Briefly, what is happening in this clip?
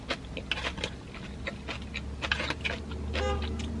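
Close-up eating sounds: chewing, with many short, sharp clicks of a plastic fork against a foam takeout container.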